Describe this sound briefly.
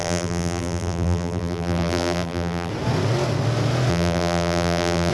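Super Late Model dirt car's V8 racing engine heard from inside the car at race speed.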